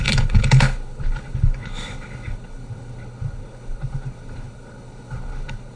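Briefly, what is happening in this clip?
Typing on a computer keyboard.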